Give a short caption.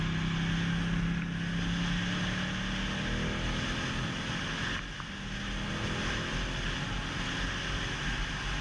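Ducati 1199 Panigale S's V-twin engine running at road speed under heavy, steady wind rush on the camera's microphone.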